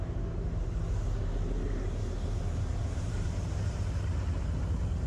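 Diesel locomotive's engine running with a steady low rumble as it hauls a train of passenger coaches close by and beneath.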